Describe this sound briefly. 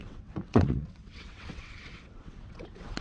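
Water splashing and sloshing as a hooked kokanee salmon is played at the surface beside a dock and guided toward a landing net.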